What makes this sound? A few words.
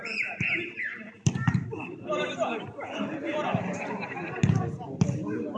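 football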